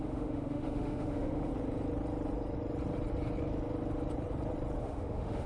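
Kawasaki KLR650's single-cylinder four-stroke engine running steadily as the motorcycle rides along at an even speed, with no revving up or down.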